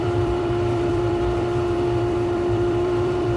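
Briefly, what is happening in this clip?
20-inch, 5 hp thickness planer running as boards are fed through it, with its dust collection pulling through the hose: a steady machine drone under a held whine.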